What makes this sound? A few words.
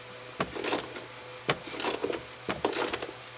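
ratchet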